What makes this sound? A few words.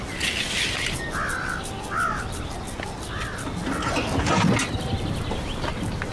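crow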